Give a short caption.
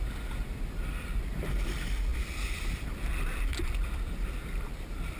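Low wind rumble on the microphone, with sea water sloshing against the side of a small boat.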